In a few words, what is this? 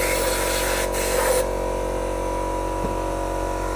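spray gun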